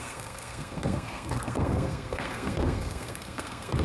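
Several dull knocks and bumps from a plastic kayak hull being lifted onto a car roof rack and knocking into place against the rack and the kayaks already loaded.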